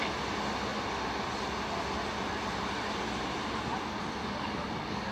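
Diesel engines of hydraulic excavators running steadily as they dig, a constant low hum.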